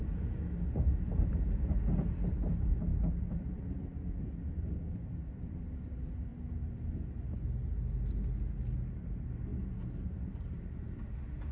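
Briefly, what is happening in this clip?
Low, steady road and engine rumble of a car driving on city streets.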